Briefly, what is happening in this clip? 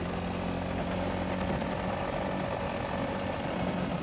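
A 2015 Honda Rubicon ATV's single-cylinder engine runs steadily under load as the quad pushes a plow blade through snow.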